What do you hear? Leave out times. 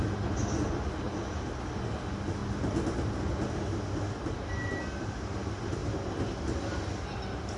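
JR Kyushu 813 series electric train rolling along the rails, with wheel-and-track rumble and rail-joint clicks.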